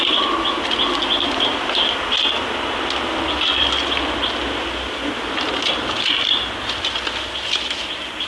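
Dried coconut palm leaflets rustling faintly as they are folded and tucked by hand into a woven mat, with scattered sharp crackles at irregular moments.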